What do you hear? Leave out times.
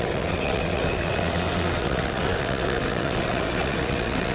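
Passenger cars of a steam-hauled excursion train rolling past close by, a steady rumble of wheels on the rails with a few brief, faint high wheel squeals.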